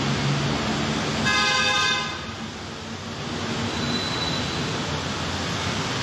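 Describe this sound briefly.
Steady city street traffic noise.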